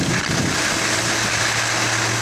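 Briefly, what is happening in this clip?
Skis hissing and scraping over packed snow on a downhill run.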